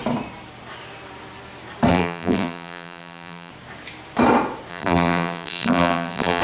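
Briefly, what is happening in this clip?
Hand-operated box-and-pan sheet-metal brake putting a slight bend into a sheet-metal patch panel: a series of metallic clunks and knocks from the brake and the sheet.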